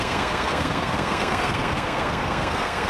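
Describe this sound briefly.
Steady rush of wind buffeting an action camera's microphone on a moving motorcycle, mixed with road noise, at highway speed.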